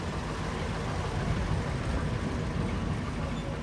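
Cadillac Eldorado convertible's V8 engine running as the car rolls slowly past, a steady low rumble.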